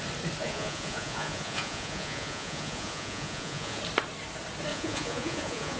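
Kobe beef sizzling on a steel teppanyaki griddle, with light metallic scrapes and clicks of a chef's knife and spatula against the plate; one sharp click about three and a half seconds in. A steady low hum lies under it.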